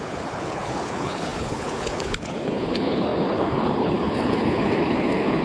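Fast mountain stream rushing over rocks in a steady noise of water, with one sharp click about two seconds in.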